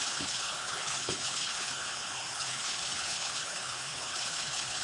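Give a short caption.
Water running steadily from a tap into a utility tub, a smooth, unbroken hiss.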